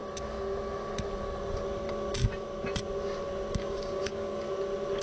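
Stick (arc) welding of steel rebar onto a steel drain-grate frame: the arc crackles with irregular sharp pops, over a steady hum.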